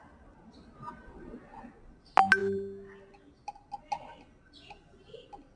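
Sodium hydroxide solution bumping in a glass test tube heated over a Bunsen flame: one sudden sharp pop about two seconds in with a brief ringing after it, then a few lighter ticks.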